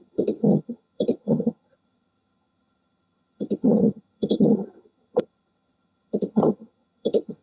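Three quick clusters of clicks and knocks, a second or two apart, with one sharp tick between the second and third clusters.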